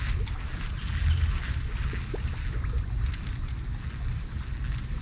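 Low steady rumble of wind on the microphone, with faint scattered ticks.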